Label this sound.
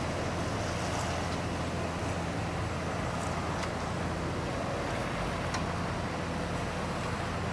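paving machine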